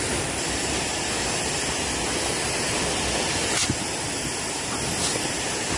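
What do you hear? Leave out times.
Lawn sprinkler running: a steady hiss of spraying water, with a few short, sharp clicks scattered through it.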